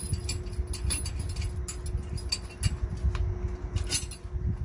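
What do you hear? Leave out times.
Irregular metallic clinks and taps as steel bolts, nuts and washers are handled and pulled from a steel trac bar bracket on the axle housing, over a steady low hum.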